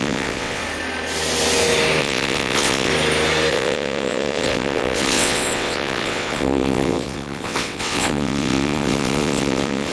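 Concrete paver block-making machine cycling: its motors hum loudly in spells and wind down in pitch each time they stop, twice, with a few sharp metal clanks from the mould and pallet partway through.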